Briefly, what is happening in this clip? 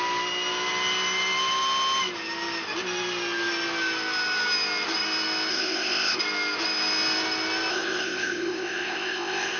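Porsche 911 GT3 Cup's 4.0-litre flat-six racing engine at full load. Its note climbs through the revs and drops sharply several times at gear changes, with slower falls in between as the car slows for corners.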